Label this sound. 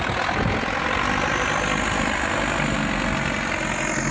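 backhoe loader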